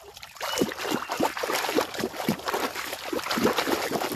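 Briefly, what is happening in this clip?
Shallow water splashing and streaming as a large basket is swept through a ditch and lifted, with water pouring and trickling out through the basket.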